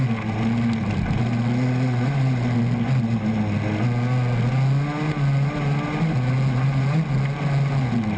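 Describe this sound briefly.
A crosskart's KTM 250 SX two-stroke single-cylinder engine heard onboard.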